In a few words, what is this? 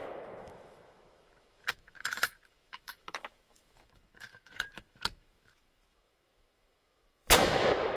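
rifle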